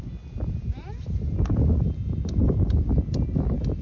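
A hammer tapping a sap spile into a drilled hole in a maple trunk: about six short, sharp taps in the second half, over a heavy low rumble.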